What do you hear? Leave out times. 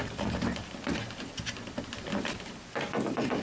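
Scattered light clicks and taps of the rotating beacon's reflector being unclipped and lifted off its plastic base.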